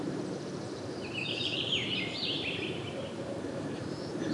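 A songbird singing one short phrase of quick falling high notes about a second in, over faint steady forest ambience.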